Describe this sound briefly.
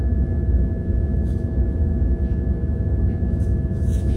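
Steady low background hum with a faint constant tone, and a few soft brief rustles of hair being twisted and handled by hand.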